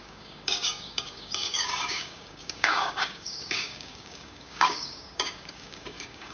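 Long-handled metal spoon stirring thick chicken masala in a metal kadai: a run of irregular scrapes and knocks against the pan, loudest about two and a half and four and a half seconds in.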